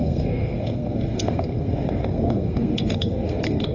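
Light metallic clicks and clinks of climbing hardware as a lanyard's carabiner is unclipped and handled, a few separate ticks over a low rumble.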